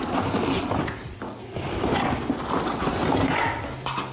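Cardboard and plastic packaging rustling and scraping as a part is pulled from a small cardboard box and unwrapped, with a few sharper knocks of the box and parts, the loudest about two and three and a half seconds in.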